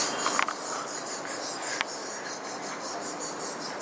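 Open-air background ambience: a steady hiss with a high, evenly pulsing chirr over it, and two sharp clicks about a half and two seconds in.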